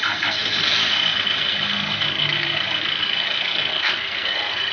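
The odong-odong tourist train's engine runs steadily as the vehicle sets off. There is a sharp click about four seconds in.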